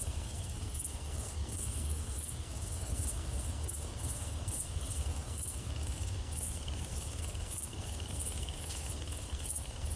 Unnamed Road, Grimbosq, France - Chorus of Nocturnal Grasshoppers in the Foret de Grimbosq.
Probably a group of grieved Decticellae singing together at nightfall...
ORTF
Tascam DR100MK3
Lom Usi Pro.